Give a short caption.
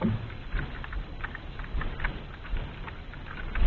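Irregular light ticking and patter.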